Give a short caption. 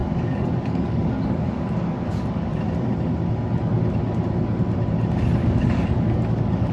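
Cummins Westport ISL-G natural-gas engine of a New Flyer XN40 transit bus idling steadily at its rear, a constant low drone.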